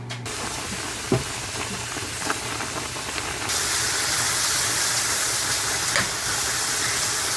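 Ground beef sizzling as it browns in a skillet, stirred with a wooden spatula. The hiss grows louder about three and a half seconds in, and there is one sharp tap about five and a half seconds in.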